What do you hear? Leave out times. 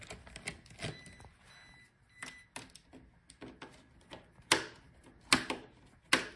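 A small screwdriver turning out the laptop's bottom-case screws, with irregular clicks and taps of the bit and loose screws against the case.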